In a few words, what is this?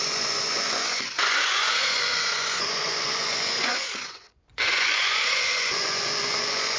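chainsaw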